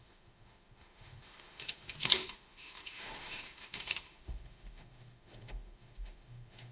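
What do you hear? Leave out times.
Handling noises as a BLTouch sensor's wiring lead is routed and the sensor is held up to its mounting bracket: rustling and small clicks.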